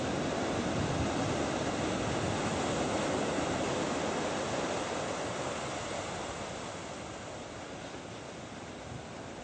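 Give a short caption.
Ocean surf washing and breaking, rising and falling in long swells.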